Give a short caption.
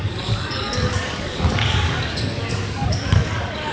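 Basketball being dribbled and bounced on a hardwood gym court in a large echoing hall.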